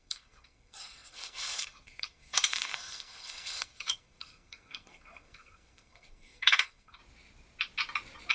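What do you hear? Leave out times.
Spanner working the nuts on a vintage four-jaw lathe chuck.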